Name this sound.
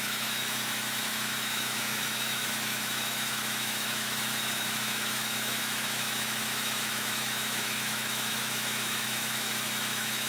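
generator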